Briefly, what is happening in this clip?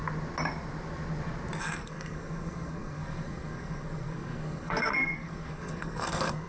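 A table knife scraping butter across toast on a ceramic plate, with scattered clicks and clinks of knife and plates and a few louder knocks, over a steady low hum.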